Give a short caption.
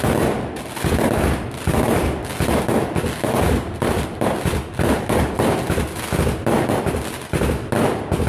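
Fireworks.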